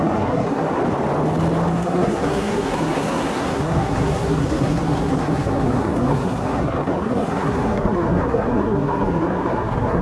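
A car engine running steadily, with wind buffeting the microphone.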